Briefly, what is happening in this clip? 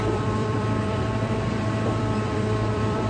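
EMD two-stroke V16 diesel engine of a Korail 7400-class locomotive running steadily under power as the locomotive moves off, a deep hum with a layered steady whine above it. Short faint chirps from the wheels come and go.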